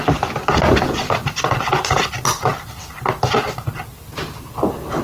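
Hands stirring and squishing wet slime mixture in a plastic tub: quick, irregular squelches and clicks that thin out in the second half.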